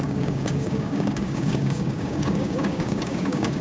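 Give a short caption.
A vehicle engine idling with a steady low hum, over street noise with scattered clicks and knocks.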